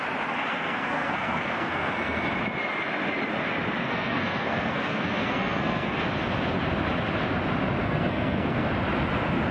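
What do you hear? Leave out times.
Jet airliner engines.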